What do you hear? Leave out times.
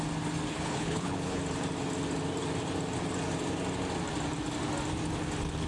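Toyota 2JZ inline-six drag car engines idling steadily at the starting line.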